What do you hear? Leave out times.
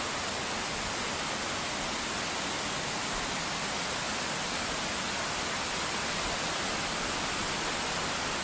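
Waterfall pouring: a steady, even rush of falling water that does not change.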